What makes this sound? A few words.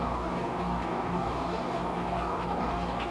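machine hum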